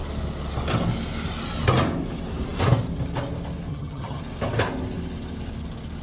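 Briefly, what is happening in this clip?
Tracked hydraulic excavator working a trench: its diesel engine runs steadily while the steel bucket digs, with repeated clanks and scrapes of metal against earth and stones.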